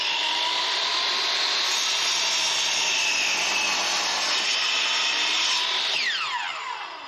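Electric miter saw starting suddenly and cutting through a weathered timber board with a steady loud whine and rasp. About five and a half seconds in, the motor winds down in a falling whine as the blade slows.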